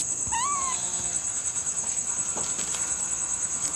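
Small black kitten giving one short mew about half a second in, over a steady high-pitched insect chorus.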